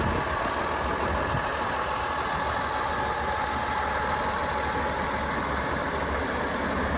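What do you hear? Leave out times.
Komatsu D65PX-17 crawler dozer's diesel engine idling steadily.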